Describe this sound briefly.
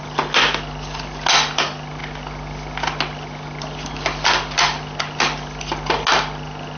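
Hard plastic and metal parts of an automatic gear selector assembly clicking and knocking as they are handled and pushed together, in scattered single clicks.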